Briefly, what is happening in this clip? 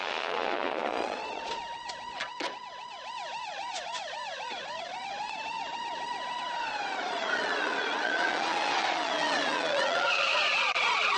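Several police car sirens wail, rising and falling and overlapping, growing louder as they approach.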